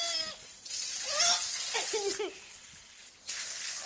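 Water jet from a garden hose hissing and splattering on a tiled floor. It stops briefly and comes back twice, and a baby gives high squealing vocalizations at the start and again in the middle.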